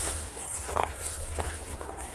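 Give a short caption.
Footsteps through dry leaf litter and brush.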